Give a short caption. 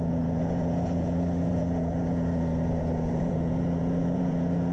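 Side-by-side UTV engine running at a steady speed while towing, over a continuous rushing noise.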